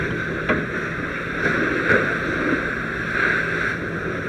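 Water from a fire hose spraying hard onto a burning car's body and wheel to knock down the fire, a steady rushing hiss. A steady low engine hum runs beneath it.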